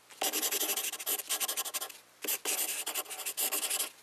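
Scratchy strokes of writing on paper, fairly faint, in three runs with short pauses between them.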